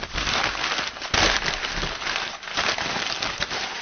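Brown kraft packing paper being pulled out of a cardboard box and crumpled by hand: irregular crinkling and rustling, loudest about one and a half seconds in.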